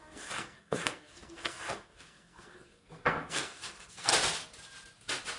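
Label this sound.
broom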